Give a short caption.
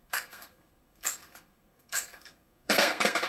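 Beretta 1301 semi-automatic shotgun being reloaded by hand with the bolt open.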